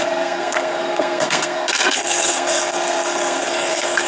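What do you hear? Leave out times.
Tap water running into a kitchen sink in stretches, with scattered sharp clicks and snips as raw prawns are cut with kitchen scissors and handled, over a steady background hum.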